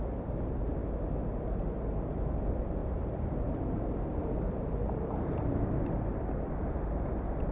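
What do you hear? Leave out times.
Steady city street noise in heavy rain: traffic running on wet roads, with a few faint ticks.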